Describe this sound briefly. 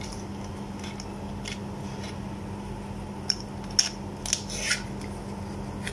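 Scattered clicks and taps of plastic and metal torch parts being handled and fitted together, the battery holder going into the torch body.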